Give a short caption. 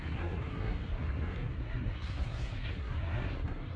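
Heavy wind buffeting on the microphone of a Kawasaki Ninja 250 riding at road speed: a loud, steady low rumble, with engine and road noise underneath.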